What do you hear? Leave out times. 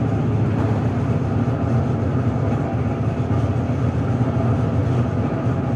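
Cabin ride noise of a ZiU-682G trolleybus in motion.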